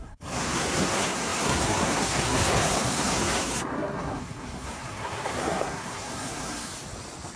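Wind rushing and buffeting over the microphone as a steady noise. About three and a half seconds in it changes, losing its highest hiss, and goes on as wind rush from a vehicle driving a dirt road with the microphone held out the window.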